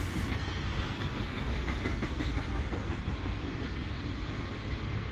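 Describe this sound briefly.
A train rolling past close by: a loud, steady rumble of wheels on rails.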